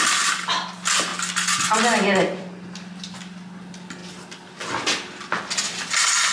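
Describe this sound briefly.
A handheld reacher-grabber tool clicking and clanking against a metal fire extinguisher on a hard floor as it is poked and prodded: scattered sharp metallic clanks and rattles, with a faint steady hum underneath.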